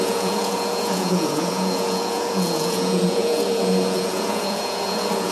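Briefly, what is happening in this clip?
Helix upright vacuum cleaner running continuously as it is pushed back and forth over a rug to pick up fine dirt: a steady motor hum and air hiss, its lower pitch dipping and rising with the strokes, with a few brief louder hissing surges.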